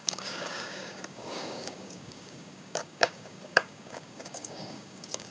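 Small, sharp, irregular clicks and taps of a precision screwdriver and loose screws against the MacBook Pro's aluminium bottom case as the case screws are worked out, with a soft handling rustle about a half and one and a half seconds in. Otherwise quiet.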